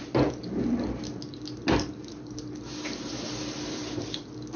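Buttered bread frying in margarine in a nonstick pan, a steady sizzle that grows brighter for about a second and a half near the middle, with two sharp knocks about a second and a half apart near the start.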